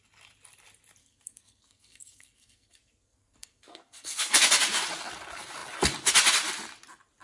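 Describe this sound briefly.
Slime-filled balloons being handled and cut open.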